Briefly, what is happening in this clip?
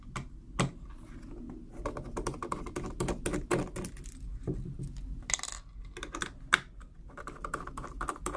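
Irregular small clicks and light metallic taps from a precision screwdriver and its T8 Torx bit being handled and set into the small screws of a handheld radio's case, with a few louder knocks among them.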